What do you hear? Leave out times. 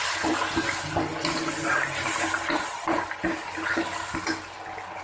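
Masala frying in hot oil in a steel pot, sizzling and bubbling.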